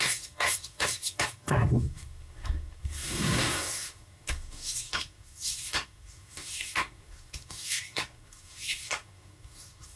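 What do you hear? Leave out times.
Tarot cards handled on a cloth-covered table.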